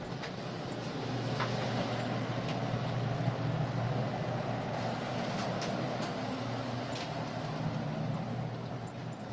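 Steady rumble and hum inside the passenger carriages of the sleeper limited express Naha, with a few sharp clicks. It grows louder through the middle and eases off toward the end.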